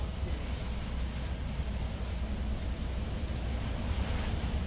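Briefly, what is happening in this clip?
Daewoo NEW BS090 city bus on the move, heard from inside the cabin: its GL08P CNG engine running under way, with tyres hissing on a wet road.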